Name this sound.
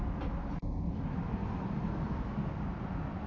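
background rumble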